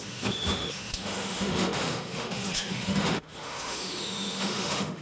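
Cordless drill running a hole saw through the lid of an electrical enclosure box, cutting the rounded corners of a panel cutout. It stops briefly about two-thirds of the way through, then cuts on.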